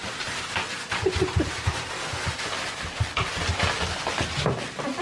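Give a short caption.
French Bulldog puppies at play: one tugs at a soft fabric toy, with rustling and scuffling, scattered small knocks, and a few short puppy grunts.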